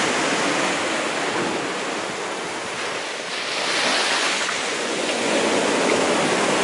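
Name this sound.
ocean waves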